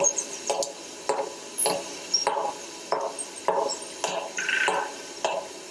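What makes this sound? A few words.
percussion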